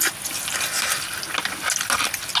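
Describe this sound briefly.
Eating noodles: the soft, irregular smacks and clicks of chewing, with a fork clicking as it stirs noodles in a plastic cup.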